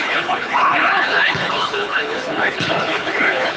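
Footballers and spectators shouting and talking over each other on a grass pitch, with a couple of short knocks in the middle.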